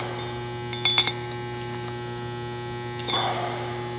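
Lineman's pliers clicking against the chrome shower-rod tube as its notched end is squeezed inward: a few short metallic clicks about a second in and another near three and a half seconds. A steady electrical hum runs underneath.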